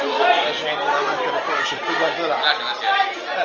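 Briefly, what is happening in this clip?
Indistinct chatter of spectators, several voices talking over one another at once.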